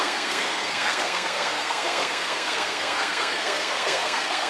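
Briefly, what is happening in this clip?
Steady, even hiss of background noise.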